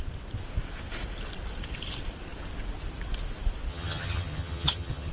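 Kayak paddles dipping and splashing in the sea, with a steady low rumble of wind on the camera's microphone and a couple of sharper splashes.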